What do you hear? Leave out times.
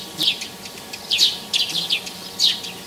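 Small songbirds chirping: quick runs of short, high, falling notes that go on throughout.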